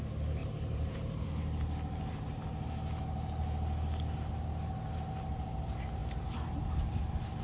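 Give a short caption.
Motorboat engine running steadily at an even pitch.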